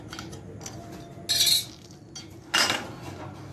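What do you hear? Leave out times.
Short scrapes and knocks of metal as a steel box bar is marked along a ruler and handled.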